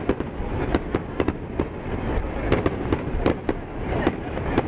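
Aerial firework shells bursting: a rapid, irregular series of sharp bangs and cracks, several a second, over a continuous low rumble.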